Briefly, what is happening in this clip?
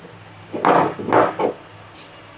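Small metal parts of a miniature four-stroke model engine being handled and fitted together.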